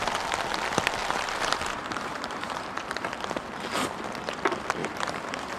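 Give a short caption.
Steady rain falling and pattering on surfaces.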